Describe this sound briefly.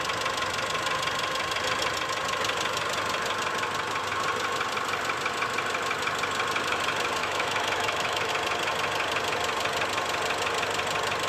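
Mitsubishi Strada Triton's four-cylinder engine idling with a rough, rapid tak-tak-tak knock during an injector cut-out test on injector number 1. The mechanic suspects the number 1 injector is behind the knock.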